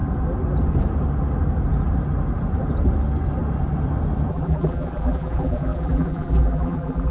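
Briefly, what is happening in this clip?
Steady road and engine rumble heard inside a car cruising on a highway.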